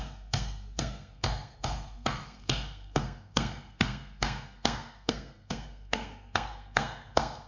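Metal meat tenderizer mallet pounding a raw chicken on a plastic sheet in a steady rhythm of sharp blows, about two and a half per second, flattening and tenderizing the meat.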